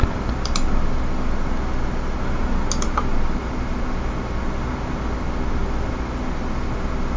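A few faint, sharp computer mouse clicks, spread over the first half, as parts are picked up, moved and placed in a PCB design program, over faint room tone.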